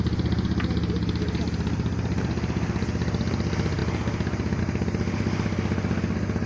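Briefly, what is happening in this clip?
An engine running steadily at one low, unchanging pitch, with voices faintly in the background.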